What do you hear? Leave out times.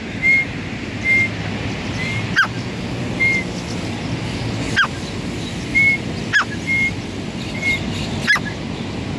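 Grey francolin calling: loud, sharp notes that sweep quickly downward in pitch.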